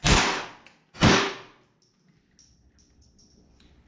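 Two .22LR rifle shots from a 3D-printed AR-15-based FamAR fired into a steel bullet box, about a second apart, each shot ringing briefly in the small room.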